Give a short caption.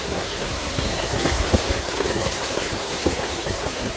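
Wind blowing through the tree canopy, a rustling hiss of leaves.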